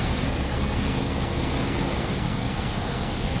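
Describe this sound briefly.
Cessna 172's piston engine and propeller droning steadily on approach to land, heard from inside the cockpit, with a low hum and a hiss above it.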